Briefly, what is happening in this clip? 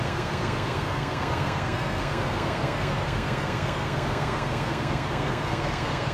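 Diesel truck engine idling steadily with a low drone.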